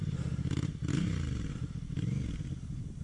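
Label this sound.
motorcycle engine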